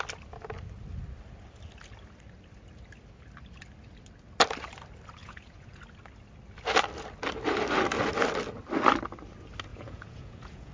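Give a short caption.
Freshwater clams clattering into a plastic basin, with shallow muddy water splashing.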